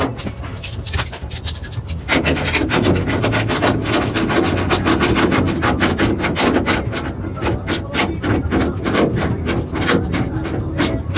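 Small hand tool working buttonhead Allen bolts on a steel door sill reinforcement bracket: a faint, irregular run of light metal clicks and scrapes that picks up about two seconds in.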